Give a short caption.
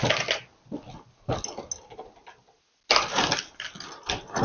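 Bundle of car wiring harness being handled, with loose wires and plastic connectors rustling against each other in several short, irregular bursts with quiet gaps between them.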